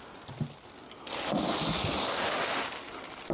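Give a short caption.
Clear plastic packaging crinkling and rustling as hands rummage through it in a cardboard box, with a few light knocks from parts being moved.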